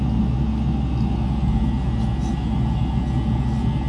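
Steady low background hum with no distinct knocks or clicks.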